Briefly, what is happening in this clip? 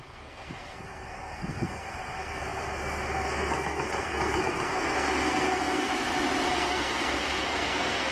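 TEM14 diesel shunting locomotive passing close by.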